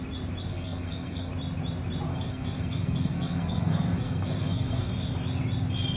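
Chalk scratching on a blackboard as lines are drawn, over a steady background of short, high chirps about three a second and a low hum.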